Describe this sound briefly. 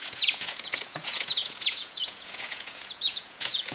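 A brood of baby chicks peeping.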